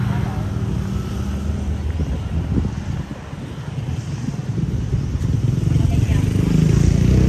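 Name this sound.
motorbike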